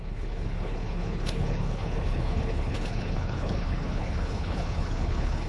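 Air compressor running steadily with a low, even drone, starting just after a brief dropout near the start.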